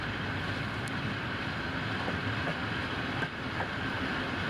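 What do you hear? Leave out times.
Train pulling out of a station, heard from on board: a rumble that grows steadily louder as it gathers speed.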